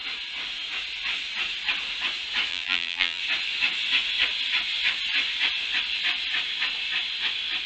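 Narrow-gauge steam locomotive working, its exhaust chuffing at about three beats a second over a steady hiss; the chuffs build from about one and a half seconds in and ease a little near the end.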